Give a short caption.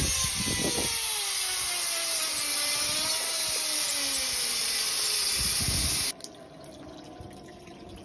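Water gurgling and air hissing in a waterlogged dryer vent duct, where moisture is trapped behind a bird's nest blockage, with a few dull thumps.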